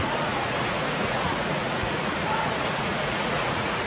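Fast-flowing muddy floodwater rushing past: a steady, even rush of water that cuts off suddenly at the end.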